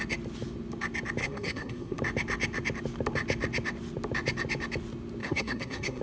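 A large metal coin scraping the coating off a scratch-off lottery ticket. It goes in quick back-and-forth strokes, grouped in about six short bursts with brief pauses between them.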